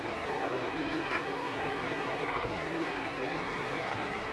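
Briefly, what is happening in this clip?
JR East 211 series electric train running, its externally fanned traction motors giving a whine that rises steadily in pitch as the train picks up speed, over wheel and rail rumble.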